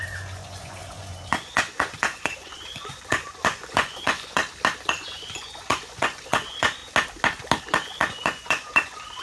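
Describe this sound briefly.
Metal tool striking a concrete slab by hand.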